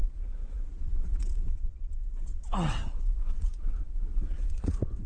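Sounds of a lead climb picked up by a head-mounted camera: a steady low rumble on the microphone, with scattered knocks of hands and gear against the rock, several close together near the end. About two and a half seconds in, a short loud sound glides down in pitch.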